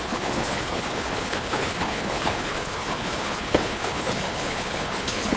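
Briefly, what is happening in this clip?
Rain falling steadily on foliage and wet paving, with individual drops ticking.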